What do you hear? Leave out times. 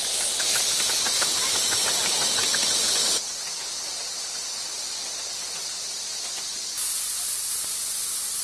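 Miniature live-steam locomotive hissing steam steadily.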